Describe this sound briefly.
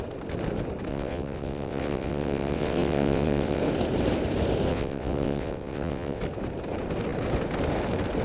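Wind buffeting the microphone of a camera on a road bike moving at speed, mixed with tyre and road rumble and crackle.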